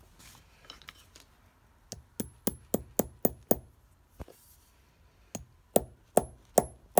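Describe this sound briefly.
Hammer striking repeatedly, each blow with a short high ring: a quick run of about eight taps, a short pause.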